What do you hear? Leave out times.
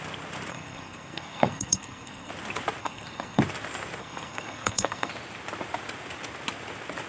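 Scattered light clicks and taps at irregular intervals over a faint background hush.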